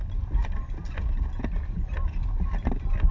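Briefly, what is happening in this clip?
Apple mill of a cider press crushing apples fed through its wooden hopper: a steady low rumble with frequent sharp cracks and knocks as the fruit is broken up.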